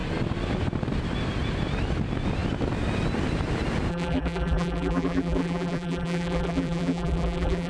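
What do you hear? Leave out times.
Rally car engine pulling hard on a dirt stage, its note repeatedly rising and dropping back as it shifts up through the gears, over steady rumble of tyres on loose ground and wind on the microphone.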